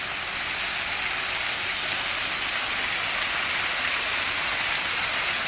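Artificial waterfall pouring down a faux-rock cliff and splashing onto the rocks and pool below: a steady, even rush of falling water.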